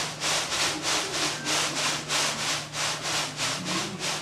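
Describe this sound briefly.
A large sieve hung from ropes being shaken back and forth by hand.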